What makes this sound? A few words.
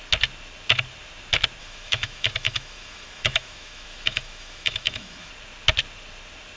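computer keyboard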